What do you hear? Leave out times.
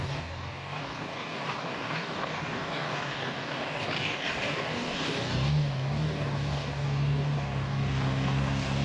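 A four-wheel-drive wagon driving a wet dirt forest track.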